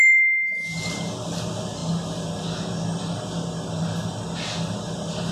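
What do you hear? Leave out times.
Steady low machine hum.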